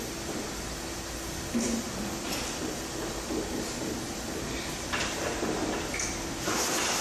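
Marker pen writing on a whiteboard: a run of short strokes, with a longer, louder stroke near the end.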